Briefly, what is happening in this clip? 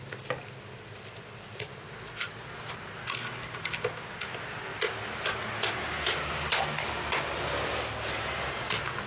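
Hammer striking a medicine bottle on a concrete sidewalk: a long run of sharp, irregular blows.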